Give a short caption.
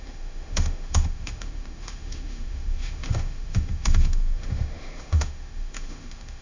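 Typing on a computer keyboard: irregular keystrokes in short runs, with gaps between them.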